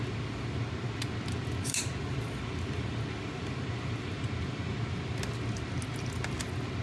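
Kitchen scissors cutting into a raw fish: scattered light clicks of the blades, with one sharp snap about one and a half seconds in, over a steady low hum.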